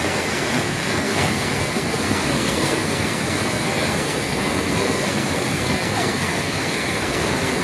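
Wind buffeting the microphone outdoors: a steady rushing hiss with an uneven low rumble.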